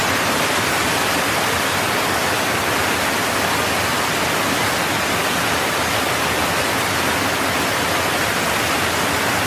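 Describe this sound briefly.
Steady, even hissing noise like rushing water or static. It does not change at all, even through the picture's cuts between scenes.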